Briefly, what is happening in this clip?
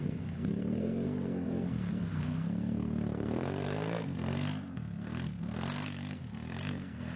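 Racing ATV (quad) engines revving hard and backing off over and over as the machines pass the camera one after another, the pitch repeatedly climbing and dropping with throttle and gear changes.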